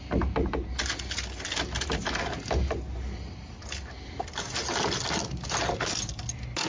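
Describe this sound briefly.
Long-throw steel bolt gate lock being worked by hand: metal clicking and rattling in bouts as the lock is operated and the bolt slides.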